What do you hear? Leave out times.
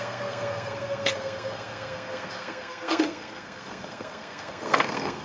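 Scattered knocks and clicks from hands working at a MIG welder, about six in all, over a faint low hum.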